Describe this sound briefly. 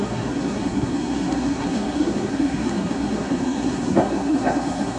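Komatsu PC200 hydraulic excavator's diesel engine running steadily while it works.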